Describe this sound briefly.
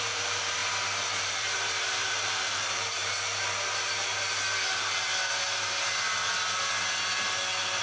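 Handheld electric tile cutter motor running with a steady high whine.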